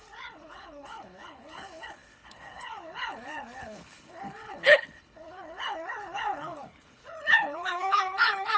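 Small white spitz-type dog vocalizing in a drawn-out warbling whine-howl, its pitch wobbling up and down without a break. There is one sharp, louder yelp about four and a half seconds in, and the calls grow louder in the last two seconds.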